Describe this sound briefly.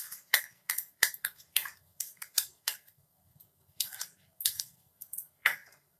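A plastic spoon scraping palm-fruit pulp out of a small bowl and tapping on a plate.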